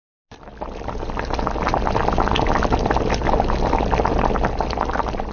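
Hot oil bubbling and crackling as in deep-frying, a dense sizzle that fades in about half a second in and fades out near the end.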